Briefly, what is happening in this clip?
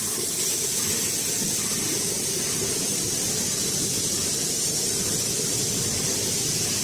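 A plastic recycling pelletizing line running, a steady hiss over a low rumble.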